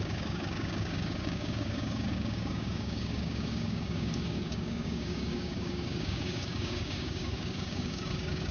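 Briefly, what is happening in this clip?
Diesel-electric locomotive engine running steadily with a deep, even throb.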